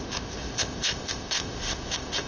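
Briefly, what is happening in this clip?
Foam ink-blending tool dabbed against the edges of a small piece of paper.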